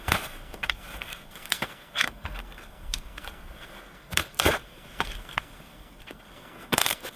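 Irregular sharp clicks and knocks, about a dozen in all, from a rifle's action being worked and knocked to clear it of packed snow that has jammed it.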